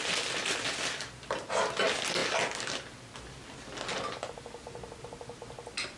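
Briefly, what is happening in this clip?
Table noises from eating.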